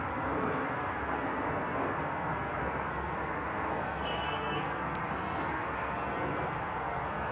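Steady roar of road traffic. Two short, high chirps come around the middle.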